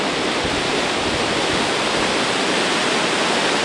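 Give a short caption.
Floodwater pouring through the open sluice gates of the Vaal Dam wall and churning in the river below.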